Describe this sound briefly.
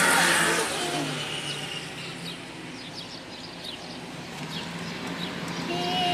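A car passes by.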